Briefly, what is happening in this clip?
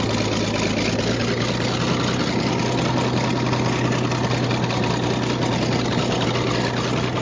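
Bulldozer engine running steadily at a low pitch while plowing snow.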